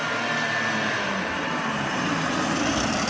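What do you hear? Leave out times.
A car driving across a dirt and gravel lot.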